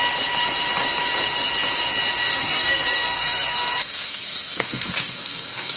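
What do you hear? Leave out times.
Hexapod robot's servos whining with a steady high-pitched hum of several tones as it moves a pen over paper.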